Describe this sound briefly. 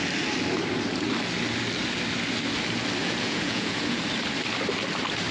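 Steady rush of water.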